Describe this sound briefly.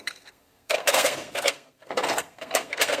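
Metal wrenches clinking and rattling in the drawer of a steel Gearwrench tool chest as the drawer is handled and pushed shut, in several short clattering bursts.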